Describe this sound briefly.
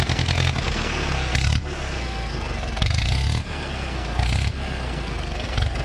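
Ostrówek K-162 backhoe loader's diesel engine running, its speed rising and falling several times, on the machine's first run after a full rebuild.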